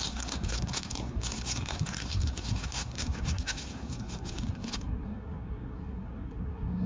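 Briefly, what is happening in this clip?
Gold foil wrapper of a Ferrero Rocher chocolate being peeled open and crinkled by hand.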